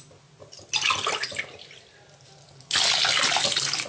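Water poured from a measuring cup into a pressure cooker of sautéed vegetables and spices, in two pours: a short splash about a second in and a longer pour of about a second near the end.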